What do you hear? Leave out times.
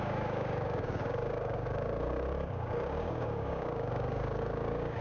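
TVS Apache 4V motorcycle engine running loud as the bike is ridden.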